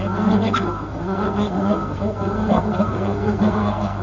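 Bar-headed geese calling with short, repeated arched notes, two or three a second, over a steady low buzz.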